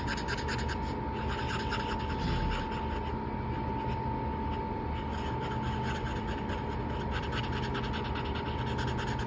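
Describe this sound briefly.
Orange felt-tip marker scratching over paper in runs of quick short strokes as it colors in a filled area.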